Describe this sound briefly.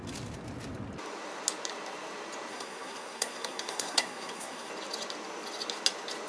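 A wooden spatula stirring and scraping thick cheese sauce in a nonstick pan, with many sharp clicks and taps against the pan over a steady hiss.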